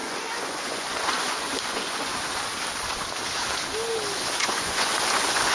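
Skis sliding on snow: a steady hiss, with a few light clicks and a short faint rising-and-falling tone about four seconds in.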